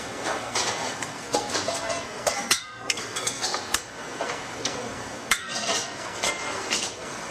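Restaurant kitchen clatter during service: scattered sharp clinks and knocks of pans, plates and utensils over a steady background of kitchen noise.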